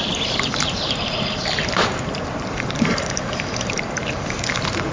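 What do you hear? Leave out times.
Water sprinkling from a plastic watering can's rose onto potted geraniums' leaves and soil, a light steady patter.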